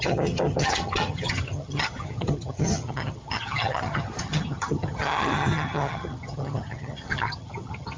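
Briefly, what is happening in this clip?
Water splashing and dripping in irregular bursts.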